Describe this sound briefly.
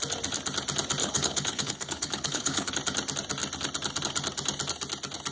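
Homemade Stirling engine built from scrap (jar displacer, half-inch pipe piston and coupling cylinder, wire linkages, CD flywheel) running steadily, its moving parts clicking in a fast, even ticking rhythm.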